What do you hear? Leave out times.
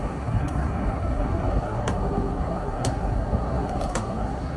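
Boeing 737 jet airliner taxiing, a steady low engine rumble mixed with wind on the microphone.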